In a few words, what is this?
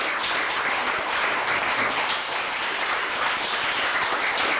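applause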